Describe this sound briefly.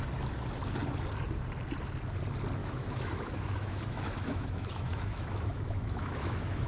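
Sea waves washing against shoreline rocks, with wind rumbling on the microphone.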